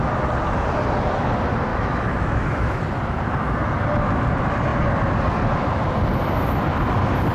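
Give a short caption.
An NJ Transit passenger train led by a GP40PH-2B diesel locomotive, with its EMD 16-cylinder two-stroke engine, approaching and passing.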